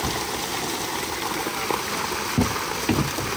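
Water gushing steadily from an outlet into a hand-held net and splashing over it, with two short dull thumps about two-thirds of the way through.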